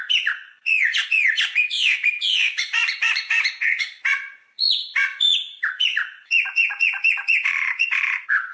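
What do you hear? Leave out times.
Chopi blackbird singing: a long, rich run of quick whistled and chattering notes, many sliding sharply downward, with a few short breaks.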